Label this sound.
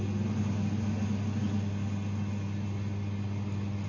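machine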